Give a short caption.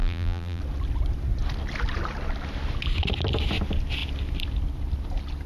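Sea kayak paddling: the paddle blades dip and splash in calm seawater, and water drips and trickles off them between strokes.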